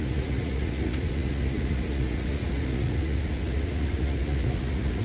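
Combine harvester running steadily while harvesting standing corn, a constant low drone of engine and threshing machinery heard from inside the cab. A single small click about half a second in.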